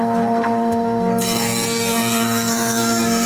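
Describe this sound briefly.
Jointer running with a steady motor hum.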